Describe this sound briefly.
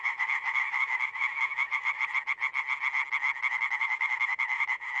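European tree frogs (Hyla arborea) calling: a nearby male gives a fast, even train of short notes, loud and continuous, over a chorus of other tree frogs, the series faltering briefly a few times before picking up again.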